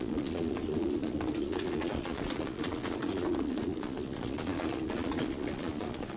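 Racing pigeons cooing, a low wavering coo that goes on without a break, crowded in a plastic transport basket, with many sharp clicks and taps scattered through it.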